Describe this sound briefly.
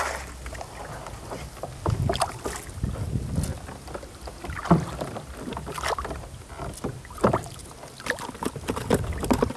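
A cast net being handled and thrown from a small boat: irregular small knocks, rustles and water splashes as the wet net and its weighted edge are gathered, swung and flung out over the water, with a low rumble of wind on the microphone.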